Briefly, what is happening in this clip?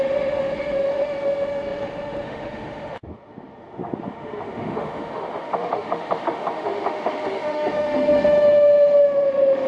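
Virgin Class 390 Pendolino electric train passing at speed with a steady whine that slowly rises and falls, and wheels clattering rhythmically over the rail joints.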